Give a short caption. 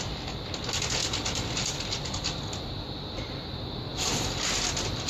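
Sheet of baking paper rustling and crinkling as it is dragged across wet acrylic pour paint and peeled away.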